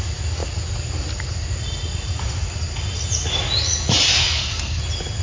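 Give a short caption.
A macaque biting and eating a ripe mango held close to its mouth.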